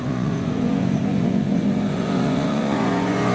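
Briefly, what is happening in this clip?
Yamaha Vega ZR four-stroke single fitted with a Mio cylinder, about 200 cc, being ridden past at moderate throttle without hard revving.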